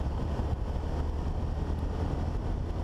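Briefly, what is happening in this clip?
Single-cylinder dual-sport motorcycle engine running steadily at cruising speed, mixed with heavy wind rush on the bike-mounted microphone and tyre rumble from the dirt surface.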